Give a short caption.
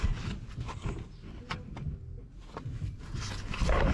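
Scattered knocks, clicks and scrapes of hands and tools working on a car battery and its clamp.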